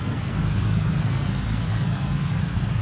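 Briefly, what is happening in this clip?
Steady low rumble with an even hiss of outdoor background noise, with no clear single event.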